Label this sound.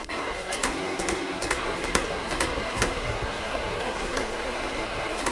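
spatula stirring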